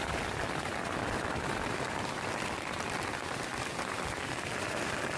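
Dense, steady patter of falling water that starts suddenly.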